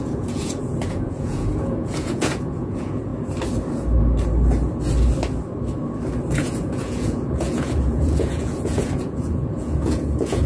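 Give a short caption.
Paper red envelopes being shuffled, sorted and laid down by hand: a faint, irregular run of papery rustles and light ticks.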